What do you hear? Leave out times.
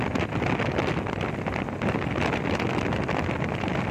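Wind buffeting the microphone over the running noise of a moving vehicle travelling along a road.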